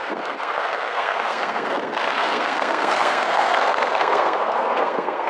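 A van driving past close by on a gravel track, its tyre and engine noise swelling to a peak about halfway through and then fading.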